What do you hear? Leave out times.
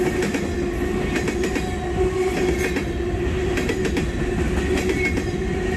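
Loaded oil-train tank cars rolling past close by: a steady rumble of wheels on rail with clickety-clack over the rail joints and a steady whining tone under it.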